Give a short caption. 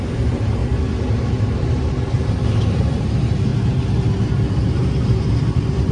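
Combine harvester running steadily while harvesting corn, heard from inside the cab: a constant low engine and machinery rumble with a steady hum.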